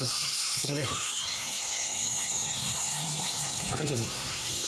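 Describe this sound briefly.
New brake pads and their metal retaining clips being handled and seated in a Maruti Alto's front disc brake caliper bracket: scattered metal clicks and knocks.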